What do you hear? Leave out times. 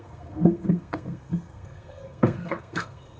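Masala gravy thinned with water coming to a boil in a non-stick pan: irregular bubbling plops and pops, over a low steady hum.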